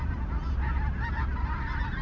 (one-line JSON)
{"title": "Budle Cottages, Bamburgh, UK - pink-footed geese ... calls and whiffling ...", "date": "2019-11-02 16:16:00", "description": "pink-footed geese ... calls and whiffling ... SASS ... skein coming over ... whifffling is when they lose height rapidly by dispelling the air from their wings ... some times they will even fly upside down keeping their head still ... bird calls ... black-headed gulls ... background noise ...", "latitude": "55.61", "longitude": "-1.76", "altitude": "3", "timezone": "Europe/London"}